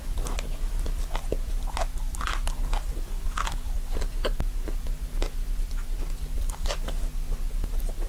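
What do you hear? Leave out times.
Close-miked mouth biting and chewing a crumbly white piece.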